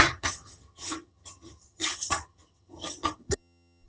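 Hands kneading a ball of dough on a stainless steel plate: a series of short, irregular pressing and pushing strokes with pauses between them, and a short sharp click near the end.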